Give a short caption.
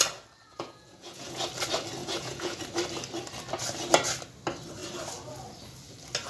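A spoon stirring and breaking up goat's blood in a metal pot, scraping and knocking against the pot's sides with several sharp clanks. The blood is setting and thickening as it cooks.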